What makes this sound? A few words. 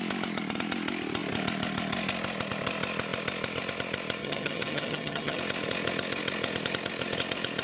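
chainsaw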